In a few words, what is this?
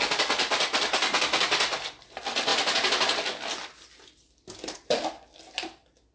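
nuts in container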